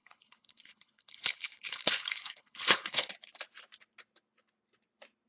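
Foil trading-card pack being torn open and its wrapper crinkled, with a dense crackling stretch about one and a half to three and a half seconds in, then scattered light crinkles and ticks.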